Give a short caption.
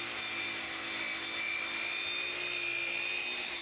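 Handheld electric rotary polisher running steadily, buffing compound into the wet-sanded clear coat of a car's painted wing mirror.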